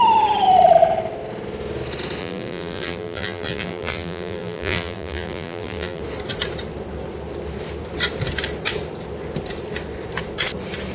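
Balisong (butterfly knife) being flipped: irregular sharp metallic clicks and clacks of the handles and blade swinging and knocking together, coming in quick clusters with short pauses between tricks.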